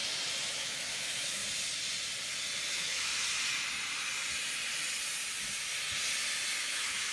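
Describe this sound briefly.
Steam locomotive 45231, an LMS Stanier Black Five 4-6-0, blowing steam from its open cylinder drain cocks.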